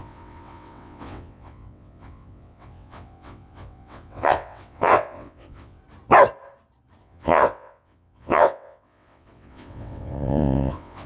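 A dog barks five times, loud single barks about a second apart, then gives a low growl near the end.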